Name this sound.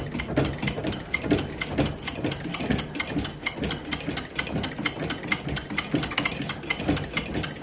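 bat rolling machine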